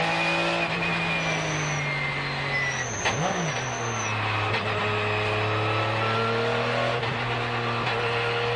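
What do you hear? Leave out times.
Porsche 996 GT3 RSR's naturally aspirated flat-six race engine heard from the cockpit at full throttle.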